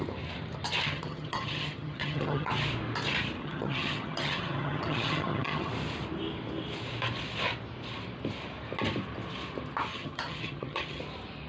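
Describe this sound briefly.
Wooden chopsticks tossing Chinese shallot bulbs and their stalks in a metal mixing bowl to coat them in seasoning. The chopsticks strike the bowl's side in irregular clicks and taps.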